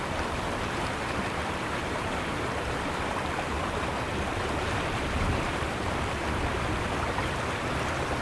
Valley Centre Dr, Scarborough, ON, Canada - Rouge River, Finch Meander
River bend with rapids, occasional traffic on distant metal bridge.
Ontario, Canada